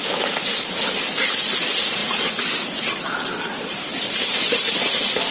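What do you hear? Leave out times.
Rustling in dry grass and fallen leaves.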